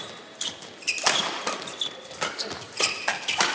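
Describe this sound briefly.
Badminton rally.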